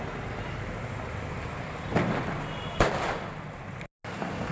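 Firecracker exploding on a road: two bangs about a second apart, the second louder and sharper, with echo trailing after it.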